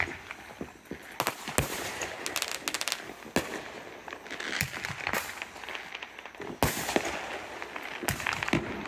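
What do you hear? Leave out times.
Consumer aerial fireworks going off: many sharp bangs at irregular intervals over continuous crackling, as shells rise and burst overhead and across the neighbourhood.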